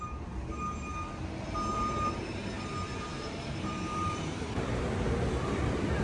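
A vehicle's reversing alarm beeping over street noise: a steady high beep about half a second long, repeating about once a second. The beeps stop about four and a half seconds in, and a denser, louder background noise takes over.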